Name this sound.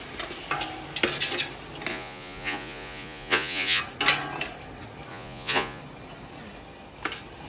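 ladle stirring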